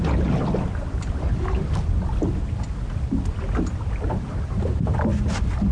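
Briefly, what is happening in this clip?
Wind on the microphone and water against a small boat's hull, a steady low rumble, with scattered light knocks and clicks from handling fishing tackle.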